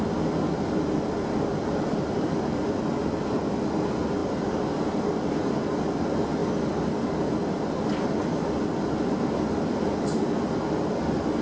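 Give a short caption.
Steady drone inside the upper deck of a double-decker bus: the engine running and the body and windows humming, continuing unchanged while the bus stands at a red light.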